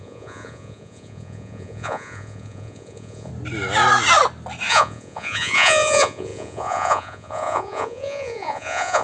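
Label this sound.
chicken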